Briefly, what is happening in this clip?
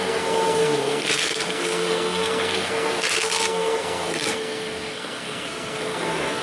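Vacuum cleaner running steadily on a rug, a constant motor hum with a whine above it and a rush of suction air.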